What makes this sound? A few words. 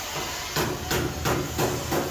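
hammer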